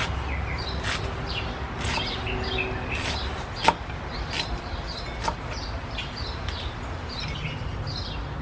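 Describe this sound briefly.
A kitchen knife cutting green peppers and a red onion on a wooden log chopping block, with faint ticks and a few sharp knocks of the blade on the wood. Short high tinkling tones come and go over a steady low rumble.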